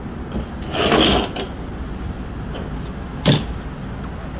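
Handling noise from objects being moved on a cluttered workbench: a brief rustle about a second in, then a single sharp knock about three and a half seconds in.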